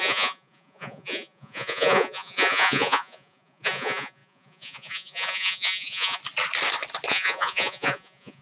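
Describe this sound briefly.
Hockey card packs being torn open and handled: irregular crinkling and tearing of the pack wrappers, with cards shuffled between the tears.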